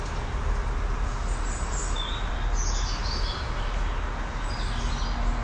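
Outdoor ambience: a steady low rumble with a few faint bird chirps from about one and a half seconds in until shortly before the end.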